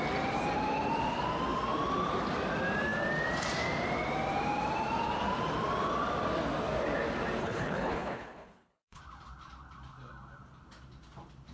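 Emergency vehicle siren wailing, its pitch rising slowly and dropping back about every three seconds, over street noise. It fades out about eight and a half seconds in, leaving only a faint, much quieter background.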